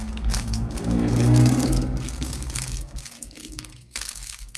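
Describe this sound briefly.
Crinkling and tearing of a small plastic packet being handled and opened by hand, in irregular crackles.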